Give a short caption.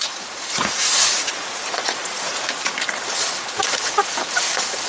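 Chickens clucking softly as they feed, with frequent sharp taps of beaks pecking food off a feeding tray.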